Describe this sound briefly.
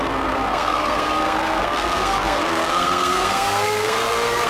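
Racing sidecar's four-stroke engine heard onboard at racing speed.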